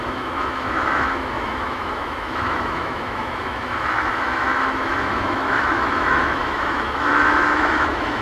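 Yamaha R15 V3 single-cylinder engine running at road speed under a steady haze of road noise; its note swells and drops back in spells of about a second.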